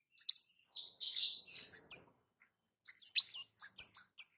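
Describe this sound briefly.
Kemade songbird calling: a rapid string of sharp, high 'cit' chirps mixed with short buzzy twittering phrases, with brief pauses between bursts.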